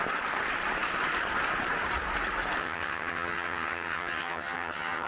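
Audience in a concert hall applauding steadily, many hands clapping at once.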